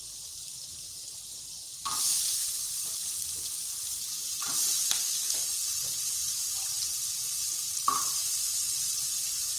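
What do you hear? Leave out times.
Diced onions sizzling as they fry in melted margarine in a frying pan.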